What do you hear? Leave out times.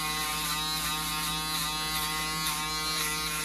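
Electric foil shaver running steadily as it is passed over the side of the head, taking off the last tiny hairs to crisp up the finished haircut.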